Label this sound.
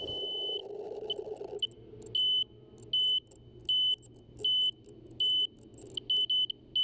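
drone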